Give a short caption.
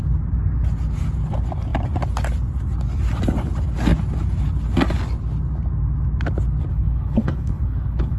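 Scattered clicks and scrapes of camp gear being handled, over a steady low rumble.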